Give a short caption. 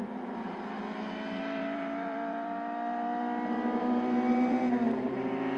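1957 Maserati 150 GT Spider's four-cylinder engine driven hard.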